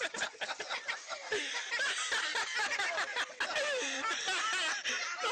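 Loud laughter from several people at once, with overlapping voices.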